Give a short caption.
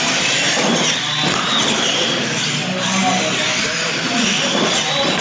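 Radio-controlled monster trucks' electric motors and gears whining as they race.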